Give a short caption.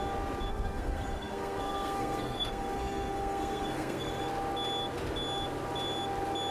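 Multi-axle girder transporter carrying a full-span concrete box girder.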